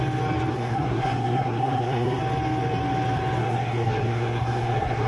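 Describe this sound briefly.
Tractor engine running steadily under load, heard from inside the cab, with a steady high whine over the engine sound.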